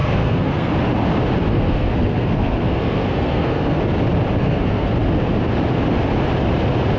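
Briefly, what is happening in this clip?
Freefall wind rushing past a skydiver's camera microphone: a loud, steady rush of wind noise, heaviest in the low end, with no breaks.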